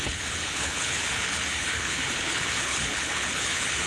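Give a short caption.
Passenger train running on the rails: a steady hum with a faint high whine.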